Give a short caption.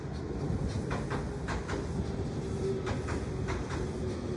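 Fukuoka City Subway 2000N series electric train pulling in alongside the platform: a rumble growing louder as the cars pass.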